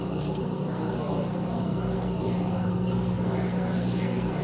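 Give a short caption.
A steady low hum, even throughout, with no change in pitch.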